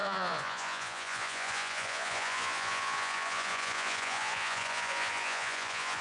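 The end of a loud, drawn-out shout falling in pitch, cut off about half a second in, then a theatre audience applauding.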